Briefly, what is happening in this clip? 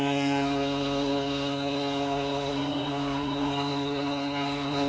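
Engine and propeller of a 67% scale radio-controlled Demoiselle model airplane in flight, a steady droning buzz.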